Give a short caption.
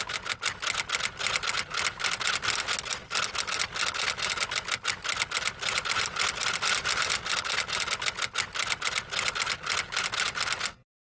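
Rapid typing.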